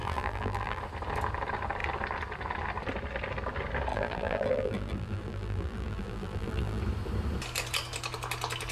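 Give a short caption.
Soup bubbling at a rolling boil in a stainless steel ttukbaegi pot.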